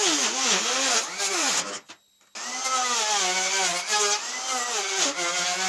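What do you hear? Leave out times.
Bosch POF 1200 AE plunge router running while it cuts across a wooden panel, flattening the surface. Its motor whine keeps sagging and recovering in pitch as the cutter takes load.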